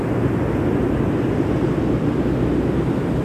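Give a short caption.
Steady low rumble of wind on the microphone and surf.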